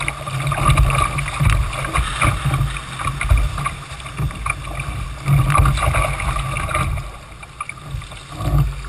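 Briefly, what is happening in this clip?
River water rushing and splashing against the plastic hull of a Jackson Coosa sit-on-top kayak as it runs a riffle. A low, uneven rumble and irregular splashes sit under a steady hiss of moving water.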